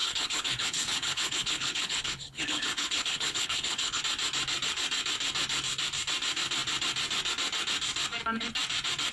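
Hiss of radio static pulsing rapidly and evenly, from a spirit box sweeping through radio stations; a brief pitched blip sounds near the end.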